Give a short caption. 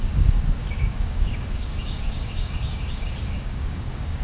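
Songbirds singing, including a northern cardinal.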